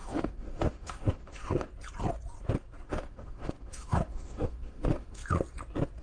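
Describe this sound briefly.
Close-miked crunching of frosty flavoured ice being bitten and chewed, with crackles and scrapes of ice broken apart by hand.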